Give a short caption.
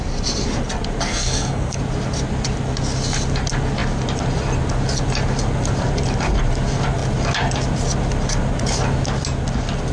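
Small metal clicks, scrapes and knocks of a brass mortise lock cylinder being unscrewed by hand from a Herculite door's aluminium lock housing.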